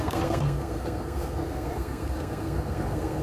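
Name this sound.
pot lid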